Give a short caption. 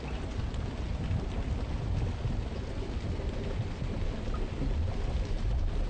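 Steady rain ambience, an even hiss with scattered faint drips and a low rumble underneath, slowly growing louder.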